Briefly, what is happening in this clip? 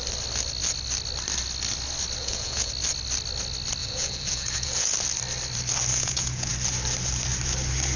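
Insects trilling steadily in one continuous high tone, with scattered light clicks and rustles from the mini pig moving on concrete and grass and being petted.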